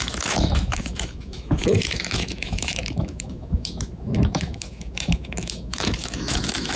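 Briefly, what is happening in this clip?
A foil trading-card pack wrapper being torn open and crinkled by hand.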